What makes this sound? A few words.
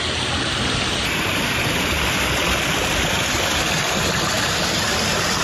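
water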